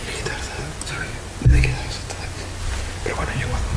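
Hushed, whispered talk picked up by a table microphone, with one sharp low thump about one and a half seconds in.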